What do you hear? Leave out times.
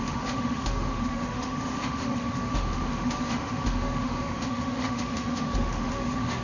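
Gas furnace running steadily.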